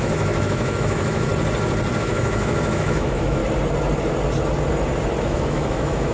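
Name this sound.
air gun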